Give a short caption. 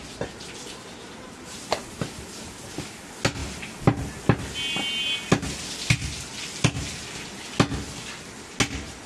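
A heavy butcher's knife chops goat meat and bone on a wooden log block.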